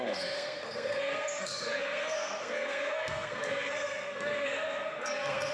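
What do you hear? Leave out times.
Basketball game noise in an echoing gym: crowd voices and court sounds.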